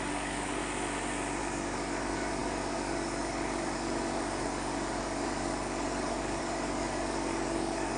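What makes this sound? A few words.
air compressor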